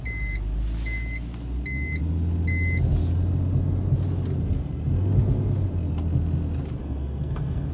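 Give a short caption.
BMW E46 engine starting in the freezing cold and idling with a low rumble.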